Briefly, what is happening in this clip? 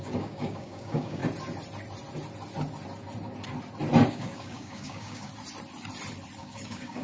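Irregular clicks, knocks and rustles of things being handled inside a refrigerator, with steel bowls and containers knocking on the shelves.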